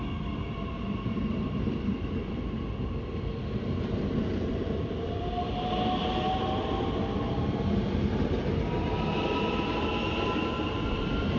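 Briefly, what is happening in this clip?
Electric multiple unit pulling away from the platform, its traction motors giving a whine of several tones that rises in pitch as it gathers speed, over the rumble of the wheels on the rails.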